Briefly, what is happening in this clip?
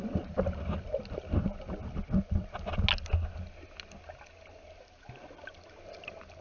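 Muffled underwater water noise from a camera held in the sea: sloshing and gurgling.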